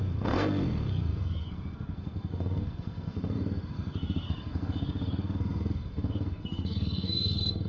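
Motorcycle engine running at low speed with a rapid, even exhaust beat. Two sharp cracks come in the first second, and a brief high beep sounds near the end.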